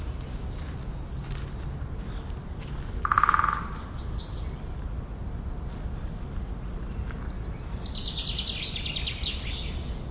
Lautertal, Germany - An Unexpected Woodpecker
After an unproductive period waiting to record woodpeckers I was approaching the equipment to dismantle and return to base when a woodpecker drummed above me and to the left. Being so close it was quite startling.